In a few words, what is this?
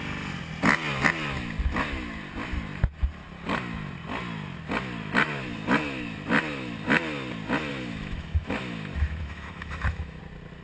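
dirt bike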